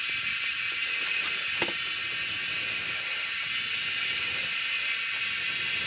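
A steady high-pitched hiss, with a single light knock about one and a half seconds in.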